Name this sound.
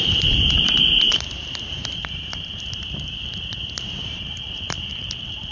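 fire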